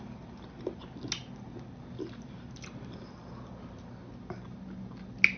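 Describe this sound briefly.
Close-up eating sounds of a person biting and chewing chicken wings, with a few sharp wet clicks from mouth and fingers.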